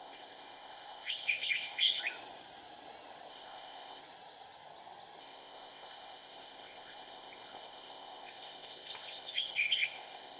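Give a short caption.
Red-whiskered bulbul singing short, quick warbled phrases: a couple early on.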